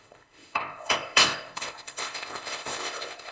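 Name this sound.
plate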